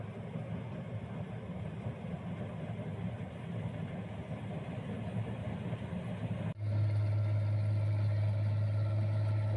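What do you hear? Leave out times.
New Holland combine harvesters running steadily while cutting rice, engine and threshing machinery going without a break.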